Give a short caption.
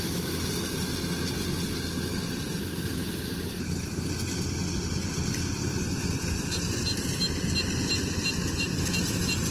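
Kubota DC-105X combine harvester running while it cuts rice: a steady low engine and machinery drone that fades a little as the machine moves away.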